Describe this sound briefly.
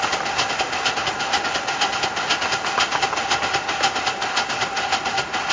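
Steam locomotive running along the track, heard close to its wheels and cylinders: a fast, even clatter under hissing steam.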